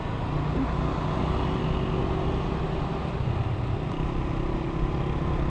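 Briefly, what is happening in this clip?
Motorcycle engine running at a steady cruise, heard from the rider's seat with wind and road noise over the microphone.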